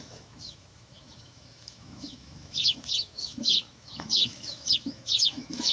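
Small birds chirping in quick, high, short chirps, sparse at first, then thicker and louder from about two and a half seconds in.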